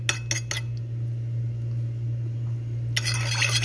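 A metal spoon stirring a thick pomegranate-molasses and balsamic vinegar dressing in a small ceramic bowl. There are a few light clinks near the start, a quieter stretch, then steady liquid swishing and clinking from about two and a half seconds in. A steady low hum runs underneath.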